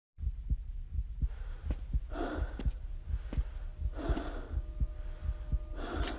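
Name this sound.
sound effect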